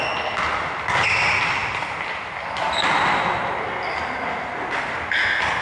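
Soccer balls being kicked and bouncing during youth soccer training: three sharp thuds about two seconds apart, with short high squeaks between them.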